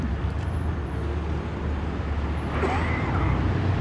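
Steady low rumble of street traffic, with a faint voice about three seconds in.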